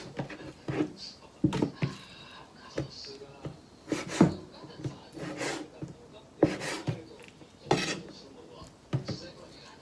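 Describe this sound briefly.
Kitchen knife slicing raw pork on a cutting board: a run of irregular light knocks as the blade meets the board.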